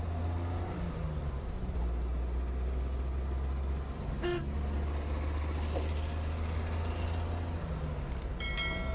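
Steady low drone of a vehicle's engine and road noise inside the moving cab. A vehicle horn gives one short toot near the end.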